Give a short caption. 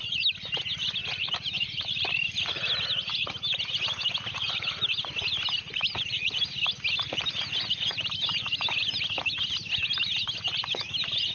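A flock of baby chicks peeping nonstop in a dense, high-pitched chorus, with many light clicks scattered through it.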